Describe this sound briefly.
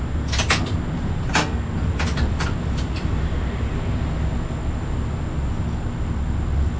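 Forchbahn electric suburban train running, heard from the driver's cab: a steady low rumble.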